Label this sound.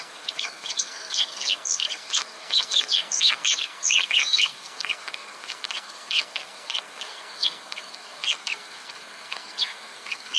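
songbird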